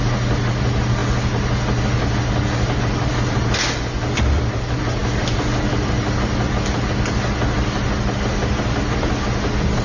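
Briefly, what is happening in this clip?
A steady, low, engine-like hum runs without change.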